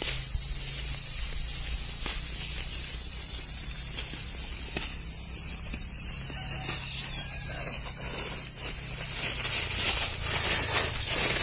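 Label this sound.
insects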